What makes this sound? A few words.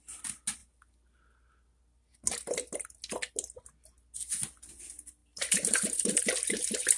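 pouring water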